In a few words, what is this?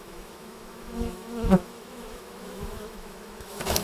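honeybee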